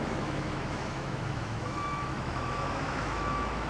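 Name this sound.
truck engine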